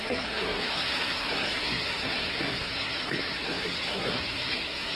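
Minced meat (keema) frying with tomatoes and spices in a nonstick wok, a steady sizzle as it is stirred and mixed with a wooden spatula. The spatula taps lightly on the pan a couple of times.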